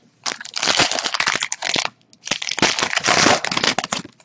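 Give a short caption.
A stack of trading cards being flipped through by hand: dry rustling and crackling of card sliding against card, in two long passes with a few sharp clicks before and after them.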